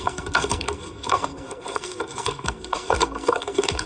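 Clear plastic cash envelopes in an acrylic box being thumbed through one by one: faint, irregular light clicks and rustles, the loudest click about a second in.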